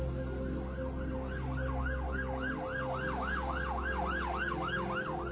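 Emergency-vehicle siren in a fast yelp, its pitch sweeping up and down about four times a second. It comes in about a second in and fades near the end, over a steady low drone.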